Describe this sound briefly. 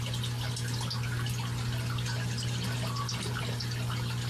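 Water from an aquaponic return pipe trickling into a fish tank, with scattered drips and small splashes over a steady low hum.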